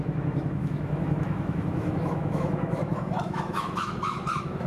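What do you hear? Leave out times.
A steady low engine drone, its pitch drifting slowly up and down.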